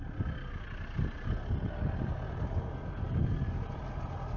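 Land Rover Defender driving down a rough dirt track: the engine running low and steady, with irregular low thumps and jolts from the bumpy track.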